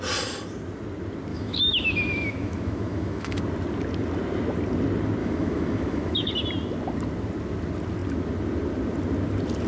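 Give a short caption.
Steady low wash of wind and sea around a rowboat.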